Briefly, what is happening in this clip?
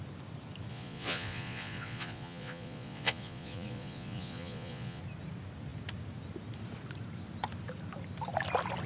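Kayak paddle dipping and swishing through calm river water.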